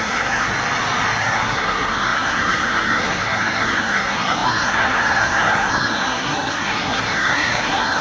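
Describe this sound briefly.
Handheld gas torch burning with a steady rushing hiss, its flame played over a freshly thrown clay vase on a potter's wheel to firm up the wet clay.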